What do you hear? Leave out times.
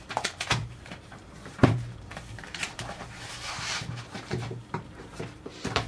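Paper rustling and small clicks as a paperback book is handled and its pages turned.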